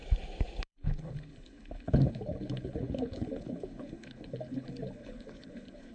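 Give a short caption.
Underwater sound picked up by a camera's microphone while swimming over a reef: a muffled, rushing watery rumble that swells and fades.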